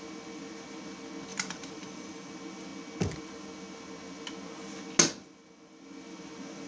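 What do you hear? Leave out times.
Steady machine hum with a few sharp clicks and clunks as a welder's ground clamp, MIG gun and a steel chaincase half are handled on a sheet-metal welding bench.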